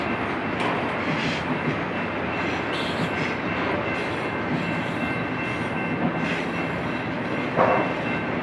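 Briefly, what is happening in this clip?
BNSF double-stack intermodal container train rolling past: a steady rumble of wheels on rail, with scattered sharp clanks from the cars and a thin, steady high-pitched squeal.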